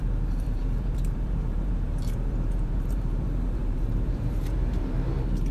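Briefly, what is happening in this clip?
Steady low hum of a car engine idling inside the cabin, with scattered small clicks and crackles from chewing and from a paper food box being handled.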